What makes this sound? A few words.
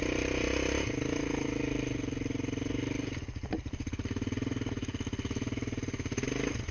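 off-road vehicle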